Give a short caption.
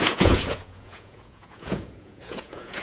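Foam packing insert and cardboard box being handled while unpacking: rustling and rubbing as the foam is pulled out.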